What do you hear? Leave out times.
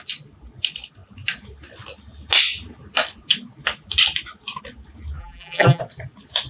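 Small cardboard retail box being handled and opened by hand: a series of sharp clicks and snaps from the flaps and inner card.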